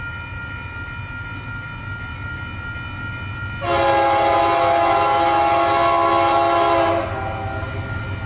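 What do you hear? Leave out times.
Union Pacific diesel locomotive's multi-note air horn sounding a series of blasts as the train approaches: a faint held chord.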